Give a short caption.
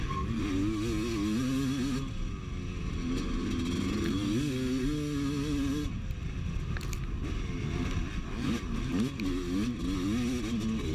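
Honda CR250 two-stroke single-cylinder dirt bike engine revving up and down hard under race load, heard from on the bike.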